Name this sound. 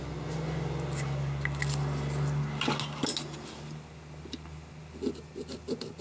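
metal scribing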